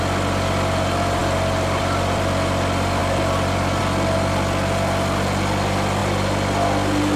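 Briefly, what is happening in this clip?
Turbocharged diesel engine of a modified New Holland 3630 tractor running steadily under heavy load while pulling a cultivator through soil, hard enough to lift the front wheels.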